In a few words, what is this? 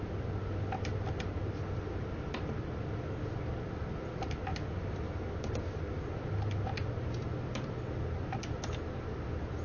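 keypad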